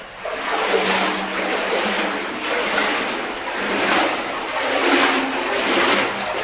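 Shallow stream water sloshing and splashing around wading feet, swelling about once a second with the steps.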